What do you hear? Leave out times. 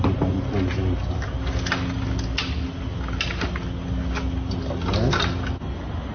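Scattered clicks and light knocks of parts and wiring being handled and fitted in a car's engine bay.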